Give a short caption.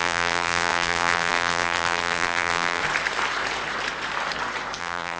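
Audience applauding.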